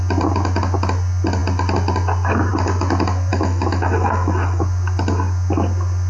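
Rapid, irregular runs of clicking from a computer keyboard and mouse, over a steady low electrical hum.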